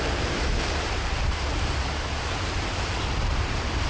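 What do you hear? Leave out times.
Surf washing onto a rocky shore, with wind buffeting the microphone as a steady, uneven low rumble underneath.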